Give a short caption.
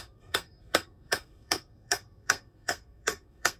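A 5160 spring-steel knife blade chopping against the edge of a thin yellow strip held in a vise.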